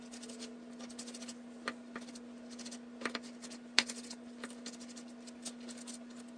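Kitchen knife slicing through raw chicken thighs, its blade tapping faintly on a plastic cutting board several times at uneven intervals, over a steady low hum.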